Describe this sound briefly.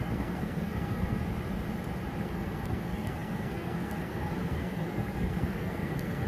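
Allegro 9538-25 explosion-proof confined space blower running with a steady whirring drone.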